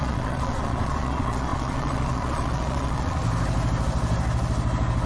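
Bajaj Pulsar N160's single-cylinder engine idling steadily, its firing pulses even throughout.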